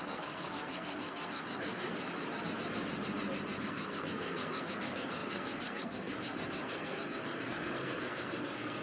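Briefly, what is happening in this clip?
Cicadas singing: a faint, high, fast and even pulsing buzz.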